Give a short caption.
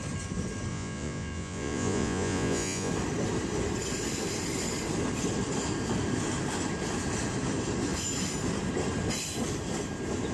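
Triple Crown RoadRailer freight train, highway trailers riding on rail bogies, rolling past: a steady wheel-on-rail rumble with a faint high ring.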